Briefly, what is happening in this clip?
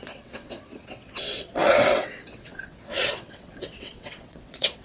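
Close-miked eating sounds of a person eating rice and chicken curry by hand: soft chewing, wet mouth clicks and smacks.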